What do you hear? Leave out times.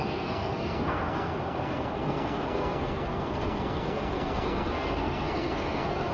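Mine-train roller coaster running along its track: wheels rumbling and clattering steadily.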